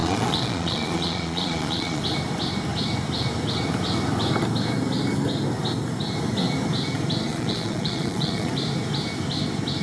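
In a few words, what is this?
bird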